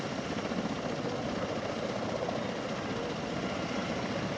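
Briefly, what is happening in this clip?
Rotor and engine noise of an MV-22B Osprey tiltrotor, its twin turboshaft engines turning the big proprotors.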